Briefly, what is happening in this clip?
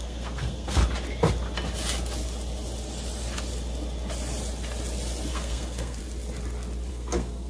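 An egg omelette frying on a flat griddle with a steady sizzle. A spatula gives a few short scrapes and taps as the omelette is rolled over.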